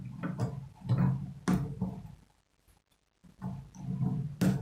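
Plastic K'nex pieces being handled and snapped together: faint rattling and rubbing, with a sharp click about one and a half seconds in and a louder one near the end.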